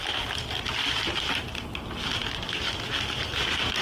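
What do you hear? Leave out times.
White foam packing wrap crinkling and rustling in irregular crackles as a foam-wrapped package is handled and cut open with a knife.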